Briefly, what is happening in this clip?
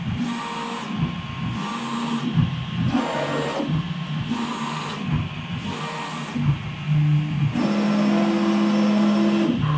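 Two Prusa i3 MK3S 3D printers, an original and a Fysetc clone, printing at the same time. Their stepper motors sing in changing pitches as the print head and bed move, over the steady whir of the cooling fans.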